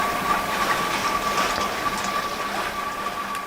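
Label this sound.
hum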